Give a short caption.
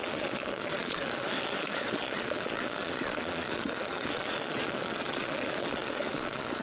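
Gravel crunching under a motorcycle's tyres and boots as the bike is moved with its engine off: a steady hiss with many small scattered clicks.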